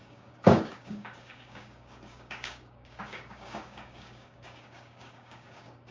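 A sharp knock on the work table less than a second in, then brown craft paper rustling in short bursts as it is handled and rolled into a scroll.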